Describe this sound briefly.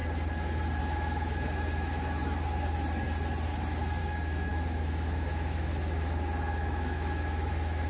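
Open tour boat's engine running steadily under way: a constant low drone with a thin steady whine over it.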